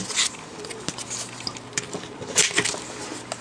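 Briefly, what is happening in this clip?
Small clicks, taps and scrapes of nail stamping: a plastic card scraped across polish on a metal stamping plate and a silicone stamper pressed onto the plate.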